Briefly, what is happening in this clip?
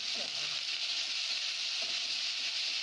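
Spiced tempering oil (mustard seeds, cumin, chilli and turmeric) sizzling hard and steadily in a nonstick kadai, with water just poured into the hot oil, while a silicone spatula stirs it.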